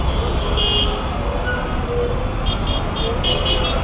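Dense city road traffic: a steady low rumble of bus, car, motorcycle and auto-rickshaw engines, with vehicle horns honking: a short blast about a second in, then a run of quick repeated beeps over the last second and a half.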